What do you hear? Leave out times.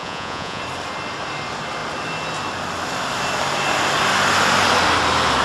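Street traffic noise: a vehicle's rushing sound swells steadily louder.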